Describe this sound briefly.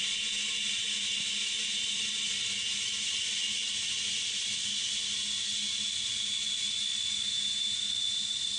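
Dauntless high-level plastic cistern refilling through its float valve.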